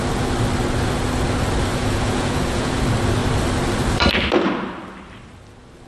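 Snooker balls clicking: three sharp clicks about four seconds in, from cue tip on cue ball and ball striking ball, over a steady hush in the arena. The sound then fades out.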